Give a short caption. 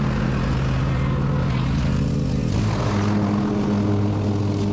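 Ride-on lawn mower engine running steadily while mowing.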